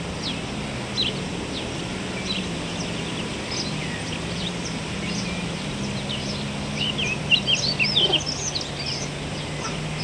Chemin des Ronferons, Merville-Franceville-Plage, France - Frogs
Frogs during the Covid-19 pandemic, Zoom H3VR, Binaural
France métropolitaine, France, 23 April 2020